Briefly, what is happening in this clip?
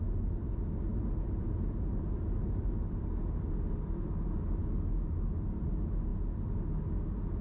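Car driving steadily on a paved road, heard from inside the cabin: an even low rumble of tyres and engine.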